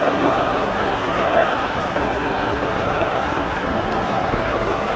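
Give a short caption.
Steady crowd noise from a large football stadium, an even roar of many voices with no single event standing out.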